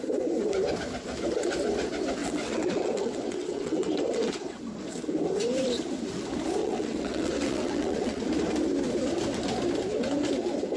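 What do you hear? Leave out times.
Several Pakistani high flyer pigeons cooing, their low, warbling coos overlapping without a break.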